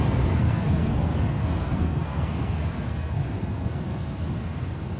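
Aircraft engine noise: a steady low rumble that fades slightly over a few seconds.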